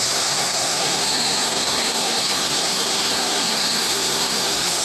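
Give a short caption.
Sawmill machinery running steadily: a continuous high-pitched hiss and squeal over a low machine hum, with no distinct knocks or impacts.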